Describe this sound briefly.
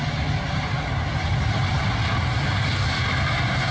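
Boeing 737-300's twin CFM56-3 turbofans at takeoff thrust as the jet makes its takeoff roll down the runway.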